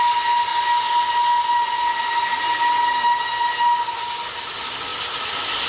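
Steam locomotive whistle blowing one long steady high note, which cuts off about three and a half seconds in.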